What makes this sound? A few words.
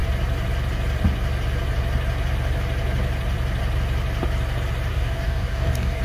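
car engine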